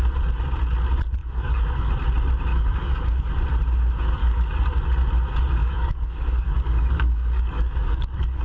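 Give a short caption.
Steady wind buffeting on a bike-mounted GoPro Hero 3 Black's microphone while cycling, a deep, constant rumble mixed with road and tyre noise.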